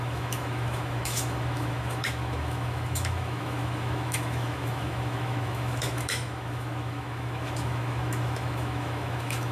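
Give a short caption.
Fork and knife clinking and scraping against a plate.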